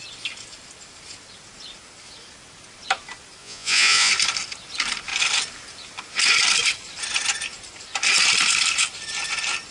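Four pulls on the recoil starter of a freshly primed 3.5 hp, 148cc Briggs & Stratton push mower engine, each a short whirring rattle of rope and starter, about two seconds apart. The engine does not catch, and a single click comes shortly before the first pull.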